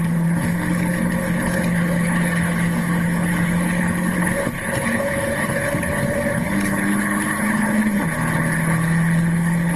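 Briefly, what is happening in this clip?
Alfa Romeo 155 race car's engine running hard at high revs, heard from inside the stripped cabin, its pitch mostly held steady with a few short rises and one dip as the driver changes gear and brakes for corners.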